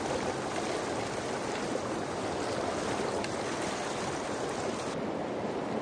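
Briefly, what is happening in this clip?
Shallow rocky stream flowing steadily over stones, a continuous full rush of water.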